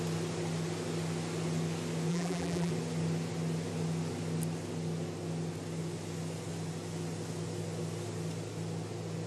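A steady low mechanical hum made of several steady tones over a faint hiss, unchanging throughout.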